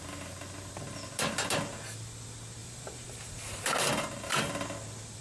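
Wooden spatula scraping and knocking against a metal pan of boiled chicken pieces as they are broken up: a few short sharp scrapes, a pair about a second in and another group about three and a half seconds in.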